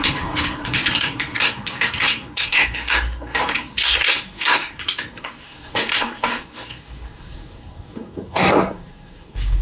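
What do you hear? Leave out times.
Metal hand tools clicking and knocking on a city bicycle's rear frame in a workshop repair stand while a kickstand is being fitted: irregular sharp clicks, some in quick runs.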